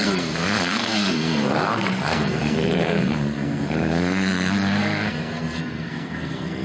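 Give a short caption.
Motocross dirt bike engines racing on the track, their pitch rising and falling again and again with throttle and gear changes, several engines overlapping.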